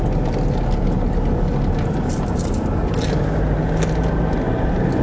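Car driving along a paved road, heard from inside the cabin: a steady low rumble of engine and tyres, with a few faint ticks about halfway through.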